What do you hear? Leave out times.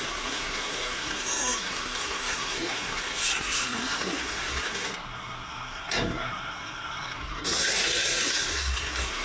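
Pressure washer spraying water in repeated hissing bursts.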